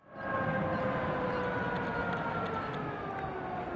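Jungfraubahn electric rack-railway train moving slowly past, with a whine whose pitch falls gently over the rumble of its running gear on the rails.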